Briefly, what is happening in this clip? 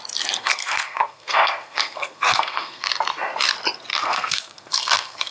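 Close-miked eating of crispy fried rat meat: a dense, continuous run of crisp crunches and cracks as the pieces are bitten and chewed, with short pauses.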